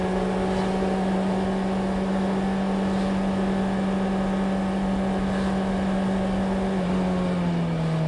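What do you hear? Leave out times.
Honda CB650R's inline-four engine under way.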